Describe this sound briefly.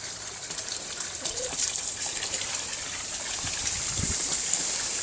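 Small garden pond waterfall splashing steadily into the pond.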